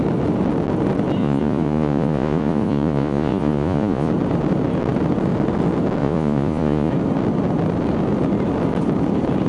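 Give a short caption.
Steady loud cabin noise of an Airbus A330-300 on its takeoff roll, heard from a window seat: the twin turbofan engines at takeoff thrust mixed with the rumble of the wheels on the runway.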